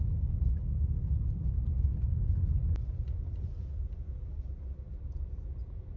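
Steady low rumble of a car, engine and road noise, easing a little toward the end, with a single sharp click about two and a half seconds in.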